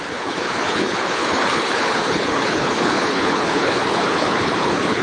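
Steady rushing of a waterfall and whitewater river.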